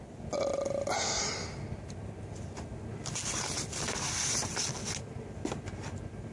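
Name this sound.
paper rustling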